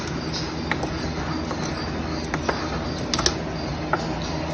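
A plastic spatula stirring a dry seasoning mix in a bowl, giving scattered light clicks and scrapes against the bowl, over a steady low hum.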